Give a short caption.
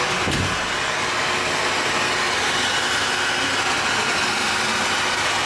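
Handheld hair dryer blowing with a steady rushing hiss.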